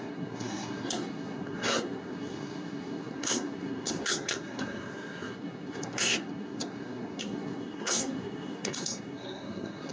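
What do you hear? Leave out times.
Close-up eating sounds of a man eating snail curry and rice by hand: irregular wet lip smacks, sucking and chewing noises, about a dozen sharp ones, over a steady low hum.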